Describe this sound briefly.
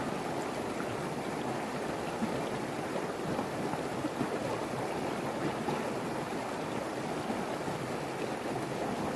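Mountain stream rushing and splashing over rocks in small cascades, a steady, unbroken sound of running water.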